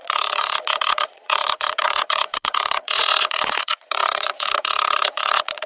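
Sheet lead being bossed over a timber block with a plastic lead-bossing tool: a quick, uneven run of knocks, about two or three a second, with the tool scraping and rubbing across the lead between blows.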